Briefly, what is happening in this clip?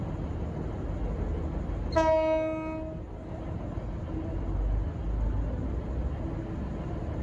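V/Line VLocity diesel multiple unit sounding its horn.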